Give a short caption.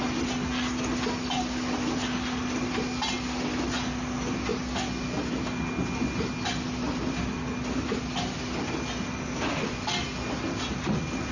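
Horizontal premade-bag bread packaging machine running: a steady hum under a continual, irregular clatter of metallic clicks and clacks from its moving parts.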